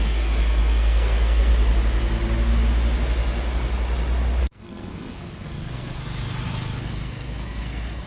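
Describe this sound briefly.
Highway traffic with heavy container trucks and motorcycles passing.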